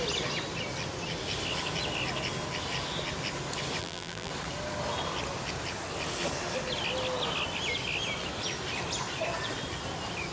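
Birds chirping and calling throughout, with several short lower calls scattered among them, over a steady low background rumble.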